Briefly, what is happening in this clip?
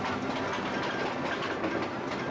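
Casey Jr. Circus Train, a small ride train, running along its track as heard from the front car: a steady rumble and rattle of wheels on rails.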